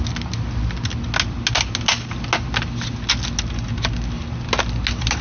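A hammer striking the shattered screen of a Toshiba laptop again and again in short strokes: sharp, irregular knocks, a couple a second, the loudest few coming about one and a half to two and a half seconds in.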